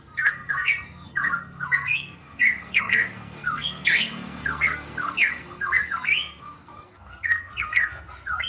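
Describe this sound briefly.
Caged pitohui (cucak emas papua) calling loudly and without pause.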